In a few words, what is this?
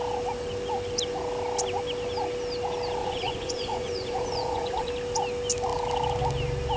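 frog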